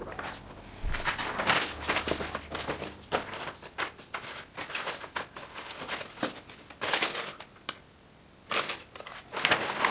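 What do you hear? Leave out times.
Sheets of paper being handled, shuffled and crumpled.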